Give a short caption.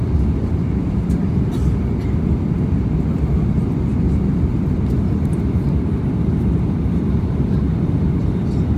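Steady low roar inside the cabin of an Airbus A340-500 climbing out after takeoff: its Rolls-Royce Trent 500 engines and the rush of air over the fuselage, heard by the wing. The sound holds level throughout with no changes in thrust.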